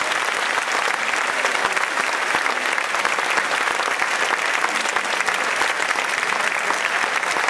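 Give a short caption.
Sustained audience applause.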